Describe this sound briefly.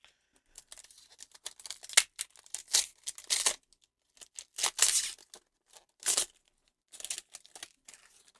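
Foil Pokémon booster pack wrapper being torn open and crinkled by hand.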